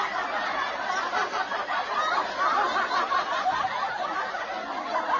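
Laughter from many people at once, a dense run of snickering and chuckling that eases off a little near the end.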